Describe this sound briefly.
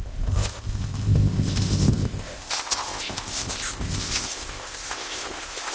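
Footsteps walking through dry grass and forest litter.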